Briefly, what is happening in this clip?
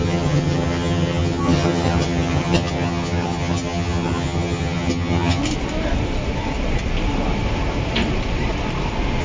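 Busy street-food market ambience: a steady hum of background noise with indistinct voices and scattered light clicks.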